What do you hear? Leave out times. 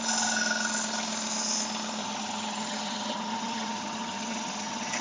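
Work Sharp Ken Onion Edition belt sharpener with the Blade Grinding Attachment running steadily at a raised speed.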